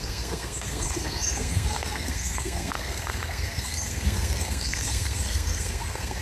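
A bird calling over and over, a short high note that swoops up and falls back, about once a second, over a steady low rumble of wind on the microphone.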